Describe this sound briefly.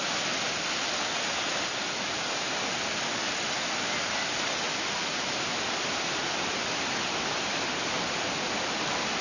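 Fast, muddy creek floodwater rushing across a flooded pasture and through fences, a loud, steady rush of water.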